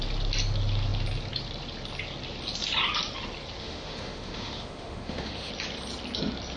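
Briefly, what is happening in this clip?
Water from a handheld salon shower head running onto hair and splashing into a shampoo basin, with frequent small splashes and drips as fingers work through the hair.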